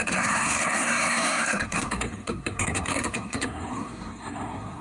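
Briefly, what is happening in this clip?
Wooden spinning top, launched from a pull-string handle, spinning on the floor of a cardboard box.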